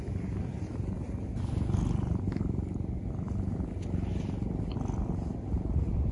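Tabby-and-white domestic cat purring steadily up close, a low, rapid rumble, with a few faint rustles as it is stroked.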